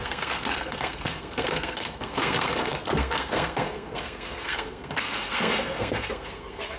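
Uncooked rice being poured from plastic bags into a plastic bowl: grains pattering and rattling into the bowl, with the crackle of the bags being handled and shaken out.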